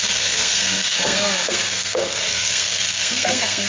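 Lamb pieces sizzling steadily in tomato sauce in a pot while a wooden spatula stirs and scrapes them, with a sharp knock of the spatula against the pot about two seconds in.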